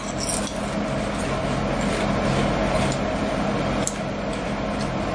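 Two people biting into and chewing crunchy sweet potato snack sticks: a few sharp crunches at the first bites just under half a second in, then steady crunching as they chew.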